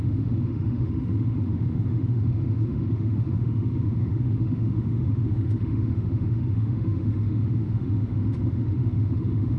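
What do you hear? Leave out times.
Jet airliner cabin noise during descent: a steady, loud low rumble of engine and airflow noise heard inside the cabin from a window seat over the wing.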